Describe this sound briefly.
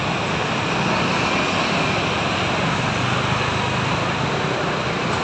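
Steady street traffic noise from motorbikes and scooters passing.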